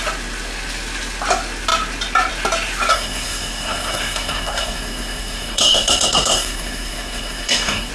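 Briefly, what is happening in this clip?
Kimchi and canned tuna frying gently in oil in an earthenware pot, a steady faint sizzle. Over it come scattered clicks and scrapes of a utensil scraping tuna out of the can.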